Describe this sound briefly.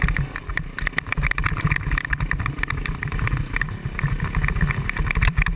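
Off-road dirt-bike engine running and revving, rising and falling with the throttle over a rough trail, with heavy wind rumble and buffeting on the action camera's microphone.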